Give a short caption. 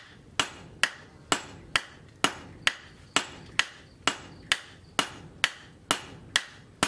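Hand-forging a red-hot steel machete blank.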